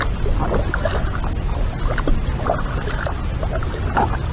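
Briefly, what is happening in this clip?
Kayak paddle strokes in calm water: the blades dipping and pulling with drips and small splashes over a low wash of water.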